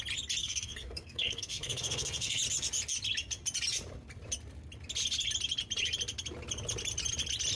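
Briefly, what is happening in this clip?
A large flock of budgerigars chirping and chattering continuously, many birds calling over one another.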